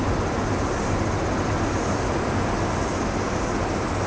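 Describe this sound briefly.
Ocean surf breaking and washing over a rocky shore.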